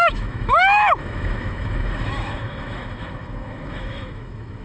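A paraglider pilot whooping twice in excitement, two loud rising-and-falling yells in the first second or so, followed by a steady rush of wind noise on the microphone.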